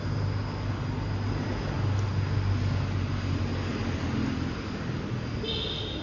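Steady low hum of background noise, like a running motor or distant traffic, with a brief high-pitched chirp near the end.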